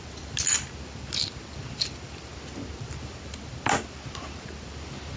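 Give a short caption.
A small plastic container handled and opened with a few sharp clicks.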